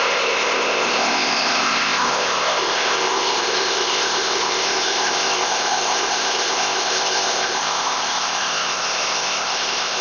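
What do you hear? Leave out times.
John Deere 8320 tractor's diesel engine running.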